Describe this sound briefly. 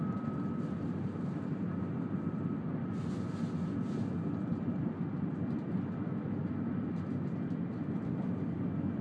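Cabin noise of a 200 series Shinkansen train running at speed.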